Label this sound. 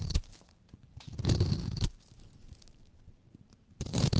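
soap cutting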